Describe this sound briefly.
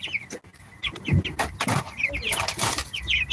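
A flock of four-week-old broiler chickens peeping: many short, high chirps that slide downward, overlapping.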